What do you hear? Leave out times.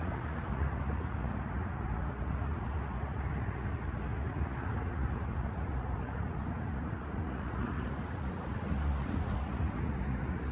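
Steady road traffic noise, with cars driving over the grade crossing.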